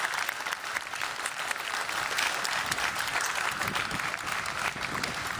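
Audience applauding: many hands clapping steadily, easing slightly near the end.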